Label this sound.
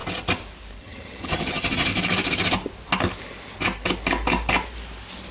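wire brush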